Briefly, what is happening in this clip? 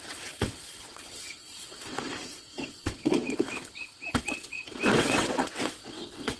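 Rustling of grass, stalks and dry banana leaves, with footsteps and scattered sharp knocks and snaps as banana trunks are handled and cut.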